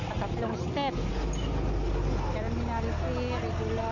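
People talking over the steady low rumble of an idling vehicle engine, which comes in about a second in.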